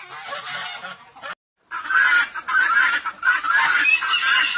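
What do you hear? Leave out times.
Domestic white goose honking, a long run of short, separate honks.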